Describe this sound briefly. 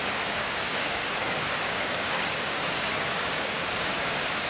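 Waterfalls of Iguaçu Falls thundering: a dense, steady rush of falling water.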